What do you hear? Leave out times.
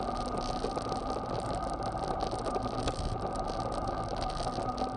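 Yamaha XJ6's 600 cc inline-four engine running as the motorcycle rides at low speed, its pitch rising several times as the throttle opens.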